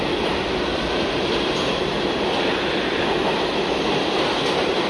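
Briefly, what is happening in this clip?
New York City subway train of R68A cars running past the platform in an underground station: a loud, steady wheel-and-rail rumble with clacking over the rail joints.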